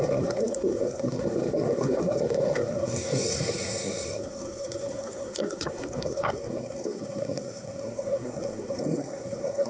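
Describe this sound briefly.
A scuba diver's regulator breathing, heard underwater.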